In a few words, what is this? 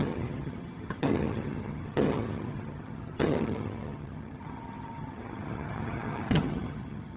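fireworks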